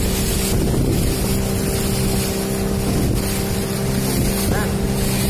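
The engine of a wooden outrigger boat under way, humming steadily, with wind buffeting the microphone and water rushing past the hull.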